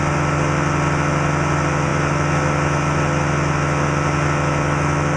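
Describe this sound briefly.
Powered parachute's engine and pusher propeller running steadily at cruise power in flight, heard from the pilot's seat.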